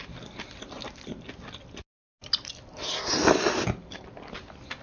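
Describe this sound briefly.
Close-miked chewing and biting of squid.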